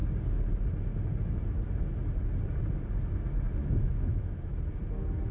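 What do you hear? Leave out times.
Car travelling at highway speed: a steady low rumble of road and engine noise.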